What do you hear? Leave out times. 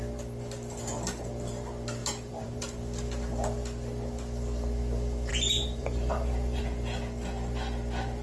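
Caged domestic canaries giving sparse, short chirps.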